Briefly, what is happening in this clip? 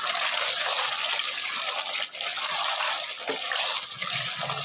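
Chicken curry gravy sizzling and bubbling in a pot on a high flame as a spatula stirs it, a steady hiss.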